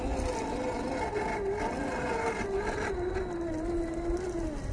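Brushed 550 electric motor and gears of an MST CFX-W RC rock crawler whining as it crawls up rocks. The pitch wavers, then sinks lower in the second half, with a few short clicks and crunches along the way.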